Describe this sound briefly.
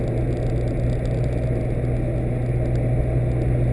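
Car cabin noise while driving: a steady low engine and road hum that holds constant throughout.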